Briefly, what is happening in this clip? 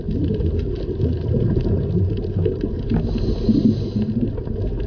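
Muffled underwater sound heard through a diver's camera housing: a steady low rumble of water and bubbles, with four short hisses from the diver's scuba regulator spread through it.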